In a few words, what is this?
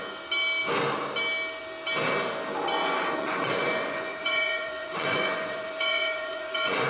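model train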